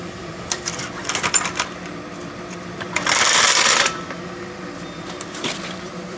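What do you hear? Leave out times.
Metal clinks and knocks from hand tools and parts during an ATV oil change, over a steady low hum.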